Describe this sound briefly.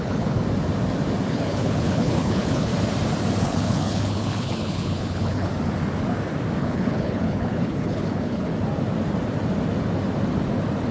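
Floodwater rushing across a road in a steady roar, with wind buffeting the microphone.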